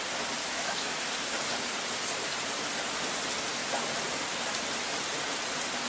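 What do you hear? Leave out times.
Steady recorded rain noise, the masking track laid over a subliminal's hidden affirmations.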